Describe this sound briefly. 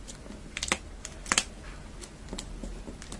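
Clear plastic binder pocket sleeves crinkling, with small clicks and taps as trading cards are handled and slipped into the pockets.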